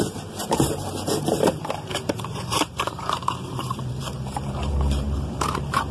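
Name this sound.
packaging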